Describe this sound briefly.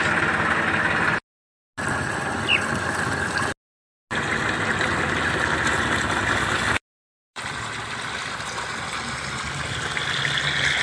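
Water running from a hose pipe into the flooded soil basin around a tree, over a steady motor hum. The sound cuts out abruptly several times where short clips are joined.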